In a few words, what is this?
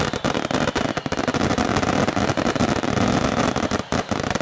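fireworks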